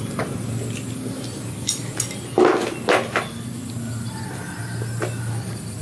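Ceramic plate clinking and knocking as baby monkeys pick rice from it: a handful of short, sharp knocks clustered around the middle, the loudest just under two and a half seconds in.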